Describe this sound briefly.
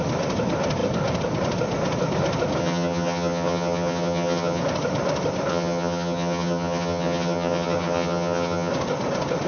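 ČKD T669 diesel-electric locomotive's six-cylinder diesel engine running steadily while the locomotive stands still, with an even low hum and drone throughout.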